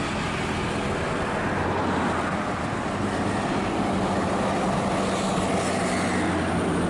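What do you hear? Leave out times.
Large buses' diesel engines running as they pull away along the road, with motorcycles passing and a steady traffic drone.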